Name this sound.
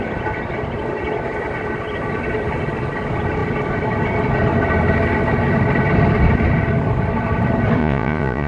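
machine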